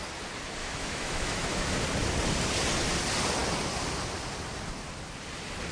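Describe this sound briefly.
Sea waves breaking and washing in shallow surf.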